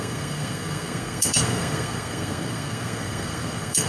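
Computer mouse clicking: two quick pairs of clicks, about one and a half seconds in and again near the end, over near silence.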